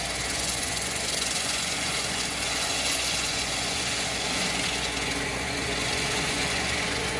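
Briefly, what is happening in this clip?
Diesel engine of a New Holland tracked excavator running steadily under load while the hydraulic mulching head on its boom grinds into the ground.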